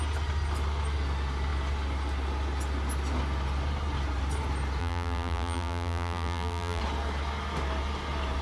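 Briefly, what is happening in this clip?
Engines of a dump truck and a small bulldozer running steadily.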